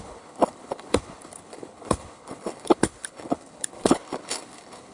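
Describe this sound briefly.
A small axe chopping and splitting firewood on a wooden chopping block.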